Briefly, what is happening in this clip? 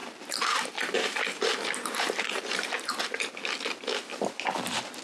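Close-miked eating of soft, sugar-dusted cream-filled donuts: bites, wet chewing and smacking of whipped cream and dough, with light rustling from handling the pastry.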